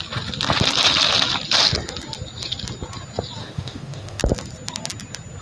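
Clear plastic bag of collected litter crinkling as it is handled, then a single sharp click with a few small ticks after it.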